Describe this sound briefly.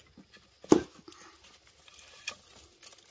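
Dry brushwood crackling and ticking softly as it burns in a Korean agungi fire-hole.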